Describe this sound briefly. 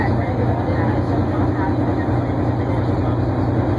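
Crown Supercoach Series II bus's diesel engine idling with a steady low hum, heard from inside the bus, with faint passenger voices over it.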